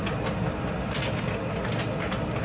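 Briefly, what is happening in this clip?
Vegetables cooking in a stainless steel frying pan over a low steady hum: a steady sizzling hiss.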